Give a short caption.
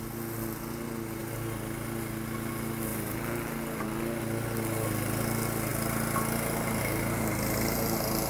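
Petrol walk-behind rotary lawn mower running steadily while cutting grass.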